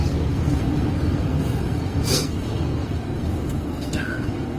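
Steady low rumble of room background noise, with a short hiss about two seconds in and a few faint clicks.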